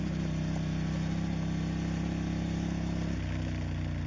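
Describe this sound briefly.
Honda Transalp XL750's 755 cc parallel-twin engine running under way, its note rising and falling with throttle changes, over steady wind and tyre noise on a gravel track.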